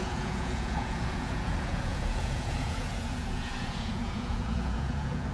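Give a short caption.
Road traffic on a wet road: cars passing with tyre hiss over a steady low rumble, the hiss swelling and fading as each vehicle goes by, loudest for one pass late on.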